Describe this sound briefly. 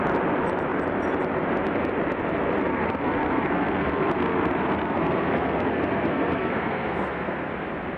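Boeing C-17 Globemaster III's four Pratt & Whitney F117 turbofan jet engines making a loud, steady roar as the airlifter rolls out along the runway after touchdown.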